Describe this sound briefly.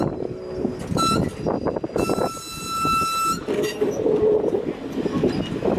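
Whistle of Canadian Pacific Railway 136, a 4-4-0 steam locomotive, blowing long, long, short, long.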